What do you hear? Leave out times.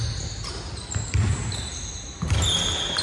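A basketball bouncing on a hardwood court with irregular thuds.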